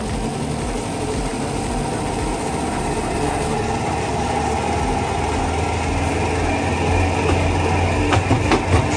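Spin-dry tub of an LG WP-1650ROT twin-tub washing machine spinning up with a steady, building hum. Near the end a few sharp knocks come in quick succession as the worn, off-centre tub starts slapping against the housing.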